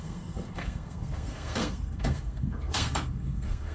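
A few sharp clicks and knocks from an old wooden door being handled and opened, the loudest about three seconds in.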